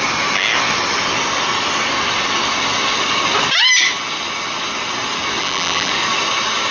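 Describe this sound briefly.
Blue monk parakeet (quaker parrot) giving several short, sharp squawks, each sweeping up in pitch, over a steady background hiss.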